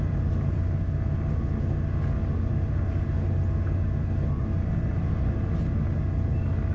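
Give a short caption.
Fishing boat's engine running steadily with a loud, low drone.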